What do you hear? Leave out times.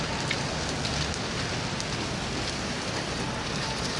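Steady hiss of outdoor street ambience.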